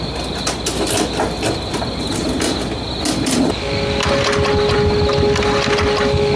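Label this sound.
small engine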